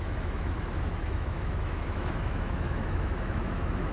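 Diesel engine of a coach bus idling: a steady low rumble, with the even background noise of a bus terminal.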